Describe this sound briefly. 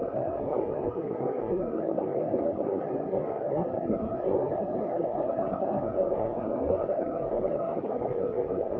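Steady rush of a fast, rocky river in white water.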